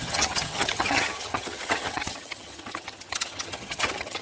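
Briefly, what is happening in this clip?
CTM Ridge Xpert mountain bike rolling fast down a dirt forest trail. The tyres hiss and crunch over dirt and leaves, with frequent sharp clicks and knocks from the bike as it bumps over roots and stones.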